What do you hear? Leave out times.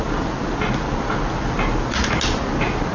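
Stylus tapping on a tablet screen while writing numbers: a few faint ticks.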